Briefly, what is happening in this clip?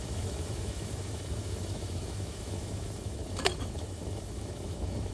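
Cooking noises.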